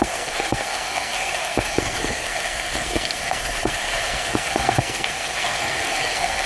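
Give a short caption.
Kayak paddling on a creek: irregular knocks and clicks of the paddle against the boat, with splashing and rushing water.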